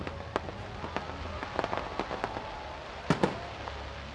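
Aerial firework shells bursting: a string of sharp bangs, the loudest two close together about three seconds in.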